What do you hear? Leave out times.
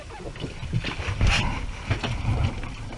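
Bumps, knocks and rustling of people moving about in an inflatable dinghy alongside a sailboat, over a low rumble of wind and handling on the microphone.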